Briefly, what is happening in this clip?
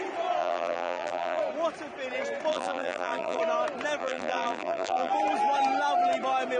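Football stadium crowd chanting and singing together in celebration of a goal, in rising and falling sung phrases. Fans right by the microphone are shouting along.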